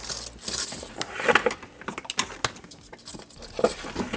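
Wire bundle and pull wire being dragged up through an opening and handled, scraping and rustling in irregular bursts with a few small clicks.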